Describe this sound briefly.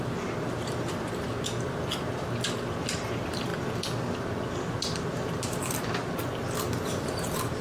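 Fried chicken being torn apart by hand and eaten: scattered sharp clicks and wet smacks of pulling meat and chewing. They sit over the steady hum of a room air conditioner.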